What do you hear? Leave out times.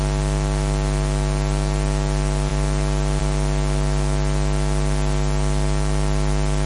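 Steady electrical mains hum with a layer of hiss, a buzz in the recording's audio chain.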